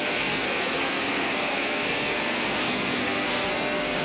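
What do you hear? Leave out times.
Wood-chip processing plant machinery running: a steady, even industrial din with a few faint hum tones.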